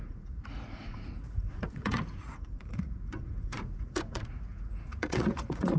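Scattered light knocks and clicks of gear being handled in a small jon boat, with a quicker run of louder knocks near the end.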